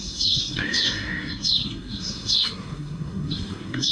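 A bird chirping repeatedly: short, high chirps that slide downward, coming about every half-second to a second.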